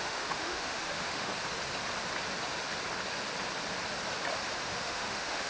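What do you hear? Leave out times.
Rushing water from a waterfall cascade.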